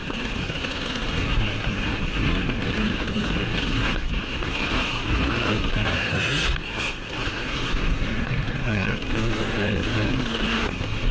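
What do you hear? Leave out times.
Off-road racing motorcycle engine revving up and down hard through the gears, its pitch rising and falling again and again, with frequent short knocks mixed in.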